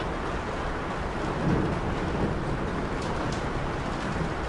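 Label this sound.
rain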